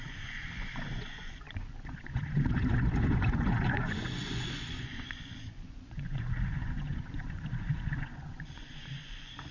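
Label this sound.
underwater water noise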